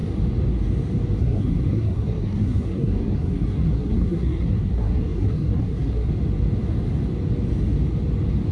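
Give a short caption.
Steady cabin noise of an airliner descending on approach: a low rumble of jet engines and rushing air, with a thin steady hum running through it.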